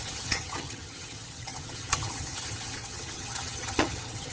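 Chopped onions sizzling in hot oil in an iron kadai, frying in the first minute after going into the pan, with a few sharp clicks of a steel ladle against the pan as they are stirred.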